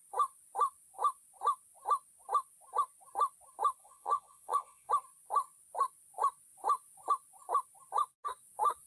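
White-breasted waterhen calling: a long, even run of 'ruak' notes, a little over two a second, without a break.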